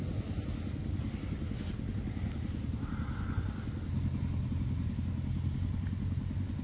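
An engine running steadily as a low drone; its sound thickens with a second low tone about halfway through.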